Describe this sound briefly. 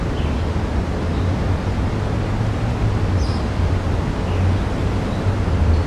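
Steady outdoor background noise with a low hum underneath, and a few faint, brief bird chirps.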